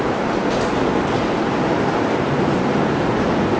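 Steady hiss of background recording noise, with no other clear sound.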